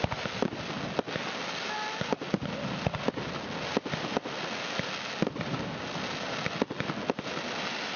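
Fireworks display going off: a dense, continuous crackle of many small bursts, punctuated by frequent sharp bangs several times a second.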